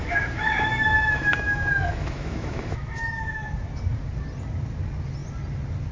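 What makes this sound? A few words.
rooster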